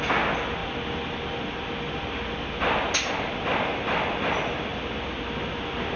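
Steady machinery drone of a woodworking shop with a faint steady hum. Over it come several short scraping strokes of a hand blade drawn along the edges of routed MDF, with a sharp click about two and a half seconds in.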